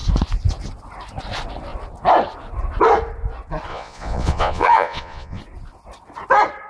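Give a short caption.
Chow chow puppies barking and yipping at play: about ten sharp, short barks in bunches, with softer yips between them.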